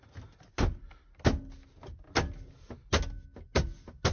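A series of about six sharp knocks, roughly one every two-thirds of a second, some with a short ring after them, as the plastic steering-column cover pieces of a 2001 Chevy Silverado are pushed and tapped into place.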